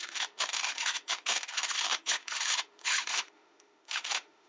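Plastic gears of a toy hand drill model (Engino building set) clicking and rasping as the crank is turned by hand, in short uneven bursts about two a second with a pause near the end; the gears are not turning as smoothly as they should.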